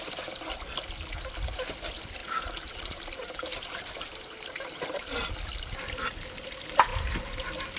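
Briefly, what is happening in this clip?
Steady trickle of running water.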